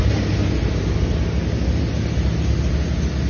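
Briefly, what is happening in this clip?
Low, steady rumble of motor engines.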